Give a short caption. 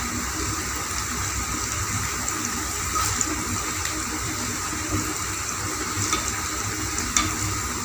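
Chayote pakoda fritters deep-frying in hot oil in a kadai, a steady sizzle and bubbling.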